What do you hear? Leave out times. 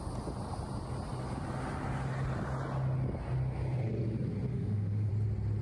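Car on the move.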